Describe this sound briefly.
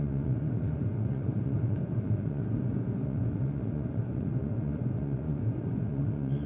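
Steady low rumble of jet engines and airflow heard inside the cabin of an Airbus A330-200, with a faint steady hum above it.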